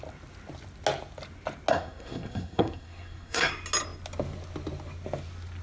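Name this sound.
dishes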